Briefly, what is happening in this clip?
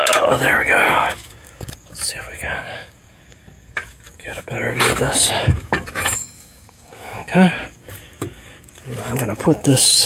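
Lug nuts being spun off a car's alloy wheel by hand, with light metallic clicks and clinks, and a few loud knocks and thuds as the wheel is handled and pulled off the hub.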